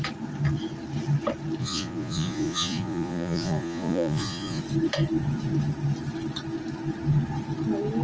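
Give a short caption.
A spatula stirring turkey berries and petai beans through spice paste in a steel wok, with a steady frying sizzle and irregular clicks and scrapes of the spatula against the pan.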